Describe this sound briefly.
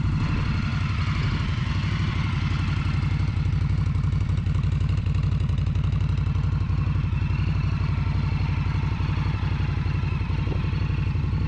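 Indian Scout's 1133 cc V-twin idling steadily.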